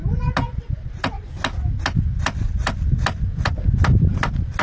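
Sharp taps or knocks repeating evenly, about two and a half a second, over a faint low rumble.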